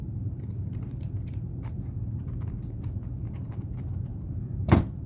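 Scissors snipping through paper and card: a run of small crisp snips, then one louder snap near the end, over a steady low hum.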